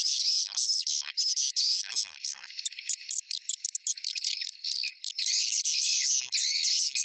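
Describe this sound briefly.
Swiftlet lure call: a dense chorus of rapid, high twittering chirps from many swiftlets, nearly unbroken, of the kind played at swiftlet houses to draw swiftlets in to roost.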